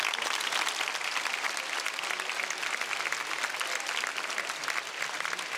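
Audience applause breaking out suddenly for a just-finished speedcubing solve, a dense clatter of many hands clapping that keeps up throughout.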